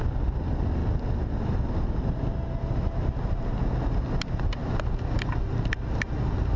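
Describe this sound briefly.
Kawasaki KLR 650's single-cylinder four-stroke engine running under way, its pitch rising and falling with the throttle over a steady low rumble.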